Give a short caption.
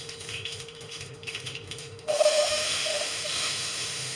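Food frying in hot oil in a pan: a low crackle.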